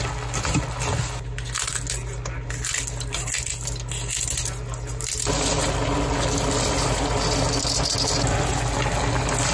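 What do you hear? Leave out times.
A wooden spoon knocking and scraping against a steel pot while onions and pork are stir-fried.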